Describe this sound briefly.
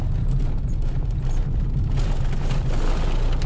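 Fiat Multipla engine and tyre noise heard from inside the cabin while driving in town, a steady low hum.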